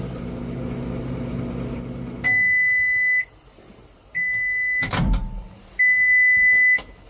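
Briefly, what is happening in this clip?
A compact PLANT microwave oven in use: a few knocks of its door and short beeps from its keypad.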